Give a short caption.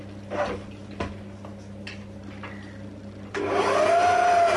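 Electric stand mixer with a balloon whisk.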